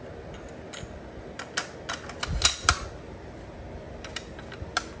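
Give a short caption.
Bolt of a bolt-action rifle worked by hand.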